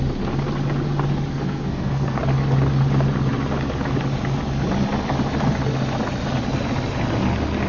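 Belanger FreeStyler car wash heard from inside the car: water spraying onto the glass and body over a steady low motor hum, with a few sharp taps on the car near the end.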